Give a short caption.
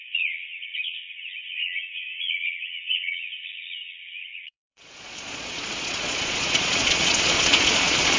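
Sleep-sound-machine nature recordings played in turn.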